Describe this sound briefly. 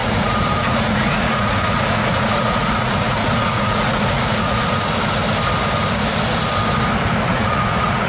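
New Holland CX combine harvester running steadily while threshing maize through a Geringhoff corn header.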